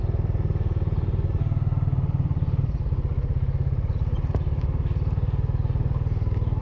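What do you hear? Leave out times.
Suzuki GN125's single-cylinder four-stroke engine running at low speed and idling, a steady rapid low thumping.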